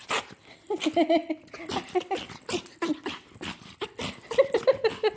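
A Japanese Chin dog whining and yipping excitedly in greeting, in a run of short, bending high calls, amid many short clicks and rustles.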